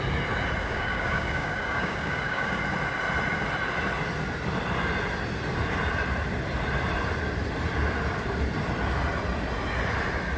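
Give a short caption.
Container freight train passing close by at speed: a steady loud rumble of wagons with the wheels clicking rhythmically over the rail joints, and a steady high-pitched tone over it.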